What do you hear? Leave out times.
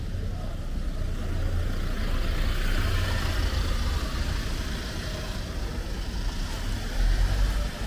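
City street ambience.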